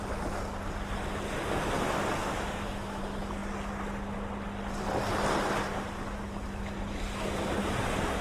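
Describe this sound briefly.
Small Gulf waves washing up onto a sandy beach.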